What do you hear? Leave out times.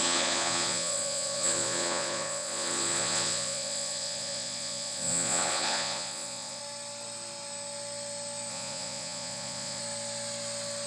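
Blade 450X electric RC helicopter in 3D flight: a steady high whine from the motor and drive that holds one pitch.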